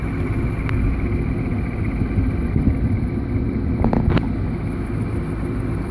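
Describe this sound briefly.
VCR tape transport winding an exposed VHS tape at full speed: a steady mechanical whir of the reel motor and spinning reels with a thin high whine over it, "a bit of noise". A few sharp clicks come about a quarter and half way through.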